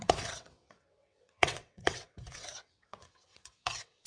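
A spoon stirring and scraping chopped onions mixed with honey in a plastic jar, in several short, irregular strokes.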